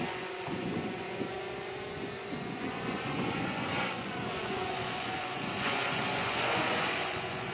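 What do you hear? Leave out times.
SJM430 RC model helicopter in flight: a steady rotor and motor whine that swells and fades several times as it flies about. Its blades are still out of track and it still has some vibration, as the owner notes.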